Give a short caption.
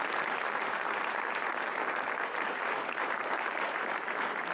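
Audience applauding.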